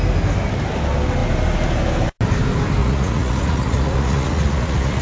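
Street traffic: cars and buses running past in a steady, loud din with a deep rumble, cutting out for an instant about two seconds in.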